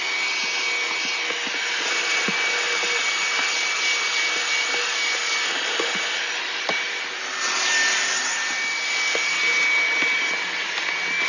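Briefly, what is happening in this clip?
A Bissell Featherweight stick vacuum in handheld mode with a crevice tool, its motor running with a steady high whine as it sucks along carpet. There are a few sharp ticks, and the whine shifts pitch a couple of times as the nozzle moves.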